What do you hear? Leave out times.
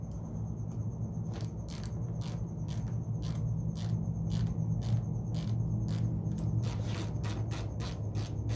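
Sharp metallic clicks of a ratchet wrench unscrewing the brake-line banjo bolt from a motorcycle's front brake master cylinder.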